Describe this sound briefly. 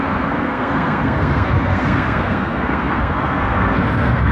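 Distant train noise across a long arched viaduct.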